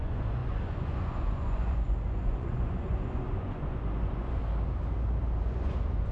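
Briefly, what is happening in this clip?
City street traffic: a continuous low rumble of vehicles.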